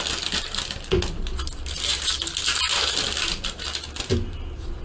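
Plastic wrapper of a pack of baseball cards crinkling and crackling as it is torn open by hand, with a couple of soft knocks from handling the cards.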